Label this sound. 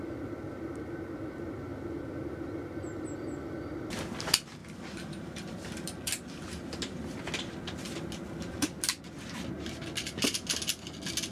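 camping cot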